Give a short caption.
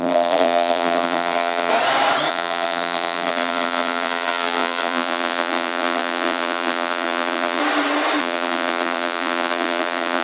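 Harrexco high-performance blender with a stainless-steel jar liquefying onions, garlic, oil, water and soy sauce into a smooth sauce.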